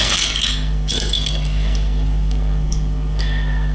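Loose plastic LEGO bricks clattering and clicking against each other as hands rummage through a pile of pieces, busiest in the first second and a half, then only a few scattered clicks. A low steady hum runs underneath.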